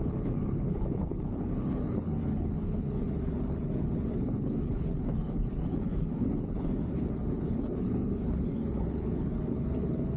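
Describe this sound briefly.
Yamaha Ténéré 700 motorcycle's parallel-twin engine running on the move, a steady engine note that rises and falls slightly.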